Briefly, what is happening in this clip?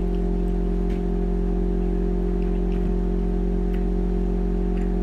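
A steady hum made of several unchanging low and mid tones, with faint short clicks scattered through it.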